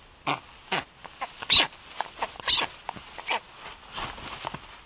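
Young black storks moving on their stick nest: irregular, faint, sharp knocks and scuffs, about a dozen over a few seconds, as they shuffle and flap their wings.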